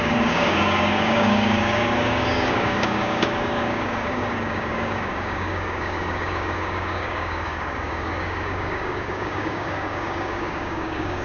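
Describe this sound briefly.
Heavy diesel truck engines running and revving, their pitch rising and falling again and again.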